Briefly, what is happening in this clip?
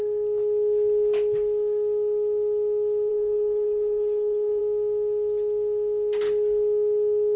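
Steady single beat-note tone from the Uniden 2020 transceiver's receiver: the signal generator's carrier being received on the 21 MHz band while the RF preamp is aligned.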